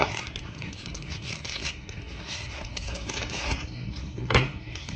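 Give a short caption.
Packaging crinkling and tearing as a parcel is opened by hand, with a few sharp knocks or clicks in between.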